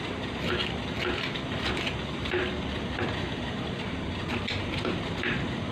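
Kitchen knife chopping pineapple on a wooden chopping board: about ten sharp, uneven knocks of the blade on the wood, coming closer together near the end.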